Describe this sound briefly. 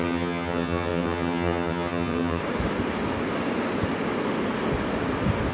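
Steady background noise.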